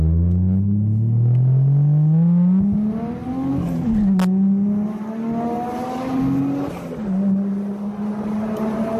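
Toyota 1JZ VVTi inline-six with a Kakimoto Full Mega N1 exhaust pulling hard through the R154 five-speed's gears: the engine note climbs steadily, drops at an upshift about three and a half seconds in, climbs again and drops at a second upshift about seven seconds in, then holds nearly steady. A single sharp click comes just after the first shift.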